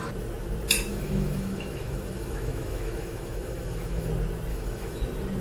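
A metal utensil clinks once, sharply, against a ceramic bowl about half a second in, over a steady low hum.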